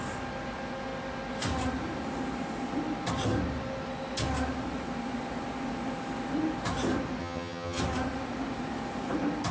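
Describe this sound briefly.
Okuma Crown 769S CNC turning center standing powered up at idle, giving a steady hum with several fixed tones.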